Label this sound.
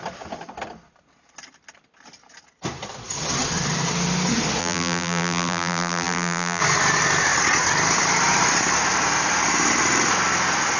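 car engine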